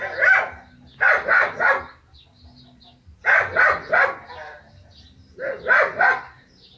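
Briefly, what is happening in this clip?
A dog barking in repeated bouts, some as single barks and some as quick runs of two or three.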